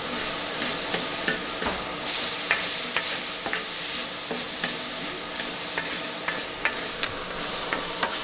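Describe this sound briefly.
Food sizzling on a hot griddle.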